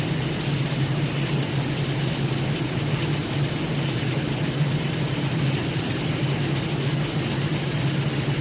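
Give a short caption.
Bolt-making machines running on a factory floor.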